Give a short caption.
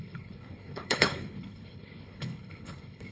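Hands handling raw green bananas on a wooden chopping board: irregular light knocks and clicks.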